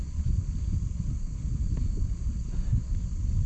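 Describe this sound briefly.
Steady, high-pitched chorus of crickets, with an irregular low rumble of wind buffeting the microphone underneath.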